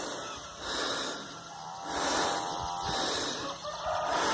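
A rooster crowing faintly, one call of about a second about one and a half seconds in and a shorter call near the end, over a soft rhythmic rustling about once a second.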